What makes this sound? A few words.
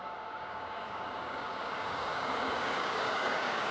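diesel train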